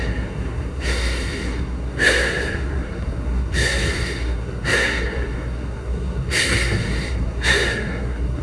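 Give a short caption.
A man breathing hard to catch his breath after a set of exercises.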